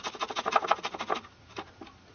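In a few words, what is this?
grater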